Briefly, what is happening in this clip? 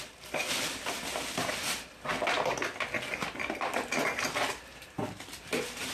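Plastic packaging rustling and crinkling, with irregular light knocks and clatter as an electric heater's parts are lifted out of their cardboard box.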